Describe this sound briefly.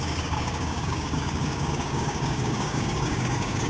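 Twin Wabtec diesel locomotives hauling a freight train run past.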